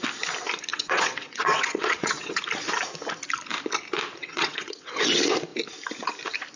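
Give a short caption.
Close-up eating sounds: a wooden spoon scooping and scraping spicy beef small-intestine hot pot mixed with rice from the pot, and chewing with mouth noises, in short, irregular bouts.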